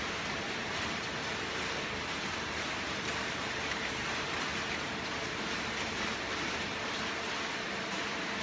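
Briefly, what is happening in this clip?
Automatic horizontal baler running while compressing waste into bales.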